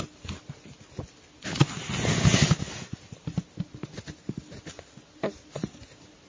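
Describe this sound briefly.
Newborn French bulldog puppy twitching in its sleep, its paws and body scratching and rustling on newspaper in small taps.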